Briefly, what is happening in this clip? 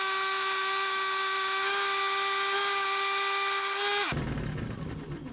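Electric drill driving a reciprocating saw adapter under a table, its blade cutting through perforated steel angle iron.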